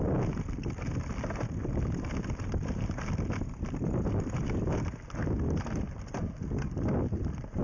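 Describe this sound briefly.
Mountain bike clattering over a rocky, rutted dirt trail on a descent: a constant irregular rattle of tyres striking stones and the bike shaking, over a heavy low rumble, heard through a camera mounted on the bike.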